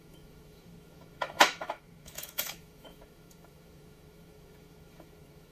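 A small glass jar handled on a tabletop: a quick cluster of light clicks and knocks about one and a half seconds in, and a second short group just after, then only quiet handling over a faint steady hum.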